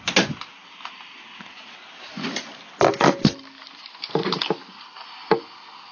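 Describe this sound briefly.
A series of scattered clicks and knocks from a phone being handled and bumped.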